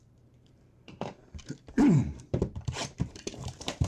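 A man clears his throat loudly about halfway through, then card packaging is handled, crinkling and tearing as a box of trading cards is opened.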